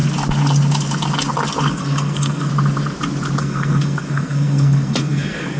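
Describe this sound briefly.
Brewed coffee poured from a stainless steel coffee pot into a mug, with small metallic clinks.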